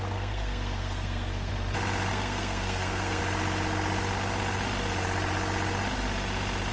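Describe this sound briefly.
Takeuchi TB235-2 mini excavator's diesel engine running steadily as the machine works.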